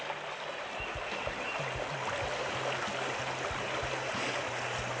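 Small trout stream's current running over a riffle: a steady rush of flowing water.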